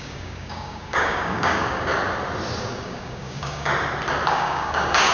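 Table tennis rally: a ball struck back and forth, sharp clicks of ball on paddle and table about every half second, with a short ringing echo after each. The hits begin about a second in and get louder toward the end.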